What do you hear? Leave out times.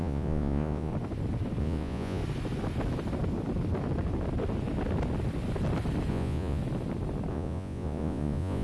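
Wind buffeting the microphone, loud and rumbling, over the wash of surf breaking on a sandy shore.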